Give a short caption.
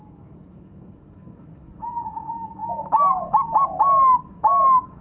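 Bangkok-strain zebra dove (perkutut) singing.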